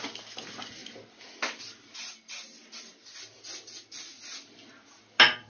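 Aerosol spray can hissing in a series of short bursts as it is sprayed onto the steel tailstock quill of a lathe. A sharp knock near the end, as the can is set down on the metal lathe bed.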